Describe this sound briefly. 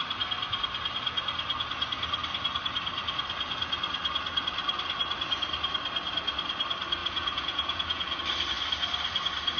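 N scale model diesel locomotive running slowly while pulling a short cut of cars, giving a steady, even engine-like running sound.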